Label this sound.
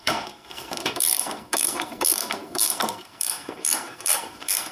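ratchet wrench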